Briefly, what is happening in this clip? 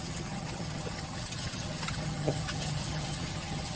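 Vegetables stir-frying in a nonstick wok over a gas flame: a steady sizzle over a low hum.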